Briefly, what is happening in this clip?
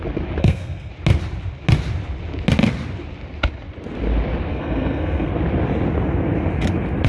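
Aerial firework shells bursting, a string of sharp bangs at uneven intervals, some close together in pairs, with low rumbling between them.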